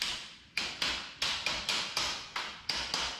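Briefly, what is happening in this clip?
Hammer tapping connectors down into the metal angles of a slotted-angle shelving rack.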